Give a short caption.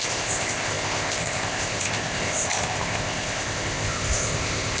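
Shallow stream water running steadily, with scattered light clicks and crackles of papery garlic skins being peeled off by hand.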